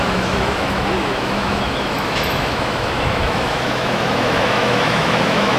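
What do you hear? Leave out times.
Outdoor vehicle and traffic noise.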